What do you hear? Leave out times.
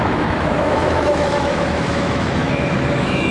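Steady city road traffic.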